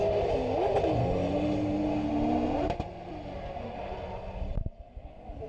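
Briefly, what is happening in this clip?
Drift cars' engines revving hard, the pitch climbing and dropping again and again as the cars slide through the corner.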